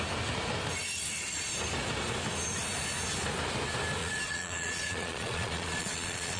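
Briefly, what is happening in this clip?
Freight train of covered hopper cars rolling past, its wheels rumbling and clattering on the rails without a break.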